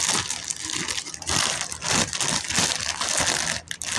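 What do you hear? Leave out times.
Plastic packaging crinkling and rustling as it is handled by hand: a grey plastic mailer bag being pulled open and clear plastic wrap around the sandals.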